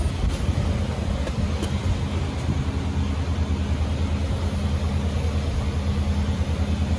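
A car engine idling steadily, with one sharp click just after the start.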